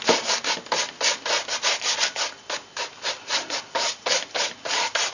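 A paintbrush scrubbing acrylic paint across a stretched canvas in quick back-and-forth strokes, about four a second, blending the colours together.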